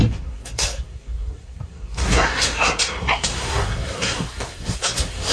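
A husky making short whiny vocal noises. There is rustling and shuffling from movement in the second half.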